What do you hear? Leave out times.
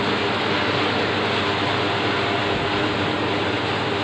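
Bakery machinery running: a loud, steady mechanical drone with a low hum underneath.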